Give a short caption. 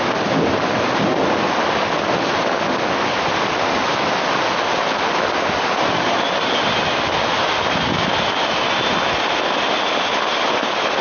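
Steady rushing of wind and small sea waves.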